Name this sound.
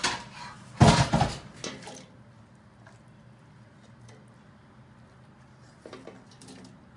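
pouring liquid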